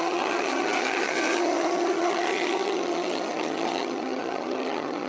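A pack of winged mini sprint race cars running at speed together on a dirt oval, their engines overlapping in a steady, loud drone that rises and falls slightly in pitch.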